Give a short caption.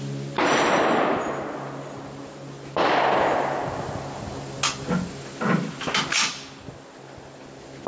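Gunshots from other firing positions on a covered range: five sharp reports, each with a long echoing tail.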